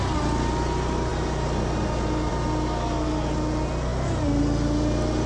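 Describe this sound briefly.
Hustler zero-turn mower running hard, its engine pitch dipping and rising under strain as the rear tires spin in mud while it tries to drive out of being stuck.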